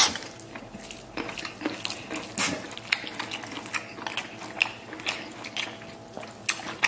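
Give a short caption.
A person eating close to the microphone: chewing rice mixed with stewed lamb and potatoes, with chopsticks clicking and scraping against a ceramic bowl.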